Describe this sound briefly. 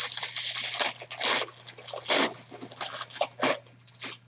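Foil trading-card pack wrapper being torn open and crinkled in the hands.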